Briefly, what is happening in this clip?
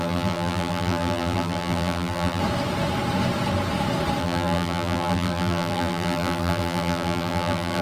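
Steady hum with two steady tones from a running kitchen appliance, over a pan of adobo cooking on a glass-top hob after water is added.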